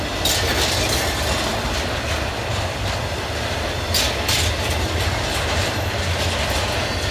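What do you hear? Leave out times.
Intermodal freight train's cars rolling past: a steady low rumble of steel wheels on rail with rapid rhythmic clickety-clack from the wheels crossing rail joints.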